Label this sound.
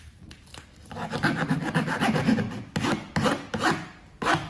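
metal file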